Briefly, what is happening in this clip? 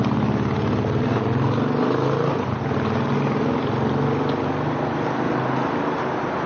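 Street traffic.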